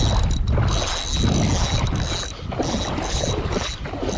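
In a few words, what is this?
fishing reel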